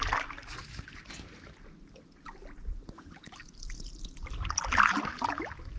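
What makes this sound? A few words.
water splash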